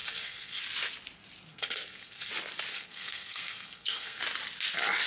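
Plastic packaging and bubble wrap crinkling and rustling as a package is opened by hand, with a couple of sharp clicks near the end.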